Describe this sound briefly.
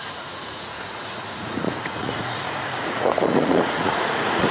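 A passing engine: a steady low hum under a rushing noise that grows steadily louder throughout.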